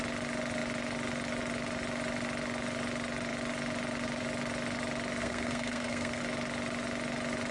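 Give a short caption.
Film projector running steadily, a mechanical whir with a steady hum that does not change, from an old silent home movie being played for transfer.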